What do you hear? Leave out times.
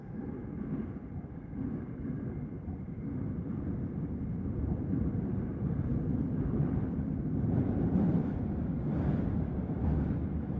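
Seoul Subway Line 5 electric train pulling away from a station, heard inside the car.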